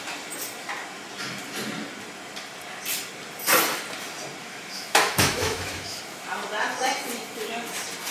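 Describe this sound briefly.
Indistinct talking in the background, with a few sharp knocks and clatters of things being handled in a kitchen.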